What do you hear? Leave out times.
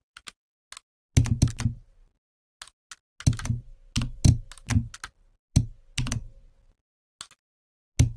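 Computer keyboard keystrokes, with the clicks coming in short bursts of a few strokes and dead silence between bursts, as Blender shortcuts are keyed in during modelling.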